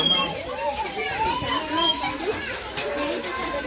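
A crowd of children talking and calling out at once, their high voices overlapping in a continuous hubbub.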